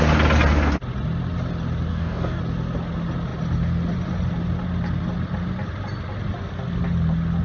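Suzuki Sidekick's four-cylinder engine working under load. It starts as a loud close pass with rushing wind that cuts off after about a second, then carries on as a steadier, farther-off drone while the truck climbs a steep dirt hill, rising a little near the end.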